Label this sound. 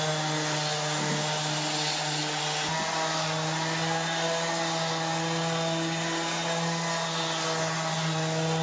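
sander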